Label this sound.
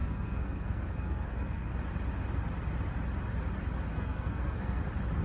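truck engine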